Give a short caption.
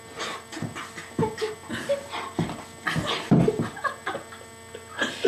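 Scattered sharp knocks and clicks among breathy mouth sounds and short voice fragments.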